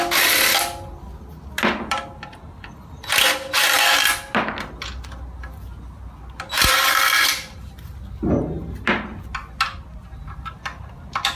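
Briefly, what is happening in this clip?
Hand ratchet loosening the oil pan bolts on a Hyundai Accent engine.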